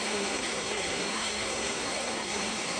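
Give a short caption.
Ninja countertop blender running steadily at full speed, blending a liquid fruit-and-yogurt smoothie: an even motor hum with a faint high whine.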